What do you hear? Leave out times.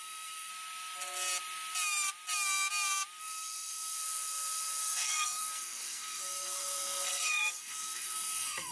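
Handheld rotary tool with a small grinding bit, grinding out a square hole in a car's painted metal trunk lid.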